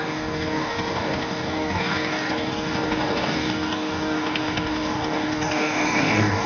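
Paramotor engine running steadily, its pitch holding level.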